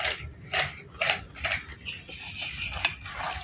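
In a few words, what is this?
handling clicks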